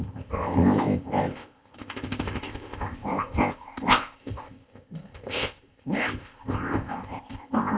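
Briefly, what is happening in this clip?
Several pet dogs grumbling and growling, with a few short sharp sounds among them.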